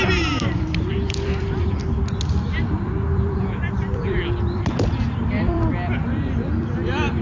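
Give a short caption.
Roundnet game play: sharp smacks of the small rubber ball being hit by hand and bouncing off the net, a few of them loud, over distant voices and a steady low outdoor background.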